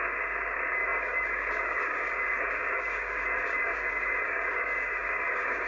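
Steady hiss of HF band noise from the Icom IC-751 receiver's speaker on an open single-sideband channel, with no station transmitting, plus a faint steady high whistle.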